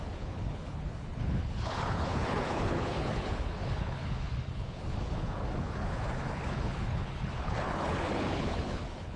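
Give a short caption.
Ocean surf breaking and washing up a sandy beach.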